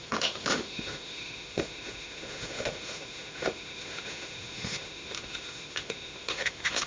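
Scattered small clicks and knocks of a Kahr CW45 pistol and its magazines being handled, with a louder click near the end.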